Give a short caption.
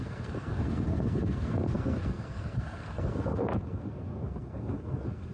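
Wind buffeting the microphone over lapping sea water.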